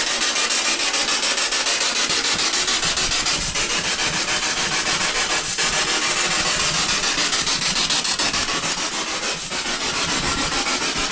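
Spirit box, a radio scanning rapidly through stations: loud, continuous static chopped into fast, even clicks many times a second.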